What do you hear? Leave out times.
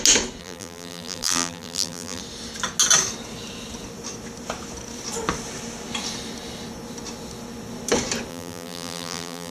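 Metal utensil scraping and clicking against a stainless steel skillet while stirring a thick white sauce. Scattered taps.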